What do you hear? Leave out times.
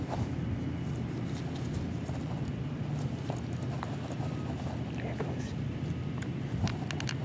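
Ratcheting PVC pipe cutter clicking as its blade is closed on a three-quarter-inch PVC irrigation pipe.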